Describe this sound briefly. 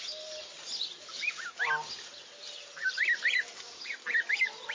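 A flock of 22-day-old African goose goslings peeping and whistling while they feed: many short, gliding calls.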